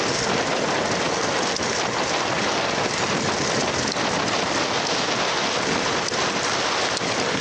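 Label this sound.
wind noise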